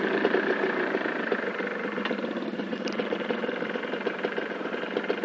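A small motorcycle engine running steadily at idle, a fast, even rough pulsing.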